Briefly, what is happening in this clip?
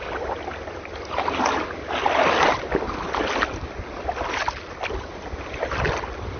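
Small sea waves lapping and splashing against shore rocks in irregular surges, with wind rumbling on the microphone.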